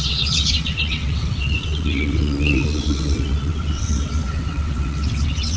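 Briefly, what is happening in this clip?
Birds chirping over a faint, steady drone from a distant chorus of 17-year periodical cicadas, with a low background rumble.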